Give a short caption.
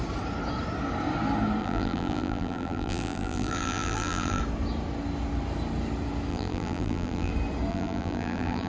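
New York City subway train on the BMT Brighton Line running on the track, a steady rumble of wheels on rail with a steady low hum.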